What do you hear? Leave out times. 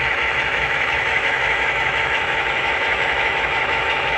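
HO scale model diesel locomotive's sound decoder playing a diesel engine running steadily through its small onboard speaker, with rattling as the locomotive moves with its boxcars.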